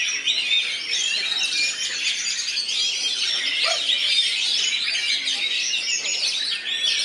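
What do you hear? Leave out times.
Caged oriental magpie-robins (kacer) singing, with many songbirds going at once in a dense, continuous chorus of rapid whistles and chirps.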